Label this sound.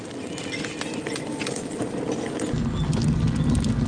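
wood fire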